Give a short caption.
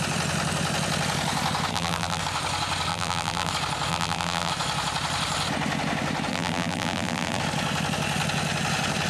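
Single-cylinder diesel tractor engine running steadily, driving a corn-puff extruder, with a fast even pulse.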